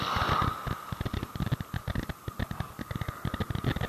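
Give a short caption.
Wind buffeting a camera microphone over surf.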